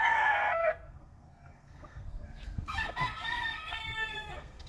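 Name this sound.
rooster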